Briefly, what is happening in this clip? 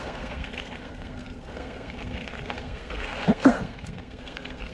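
Mountain bike tyres rolling over a dirt trail strewn with dry leaves, a steady crackling rustle.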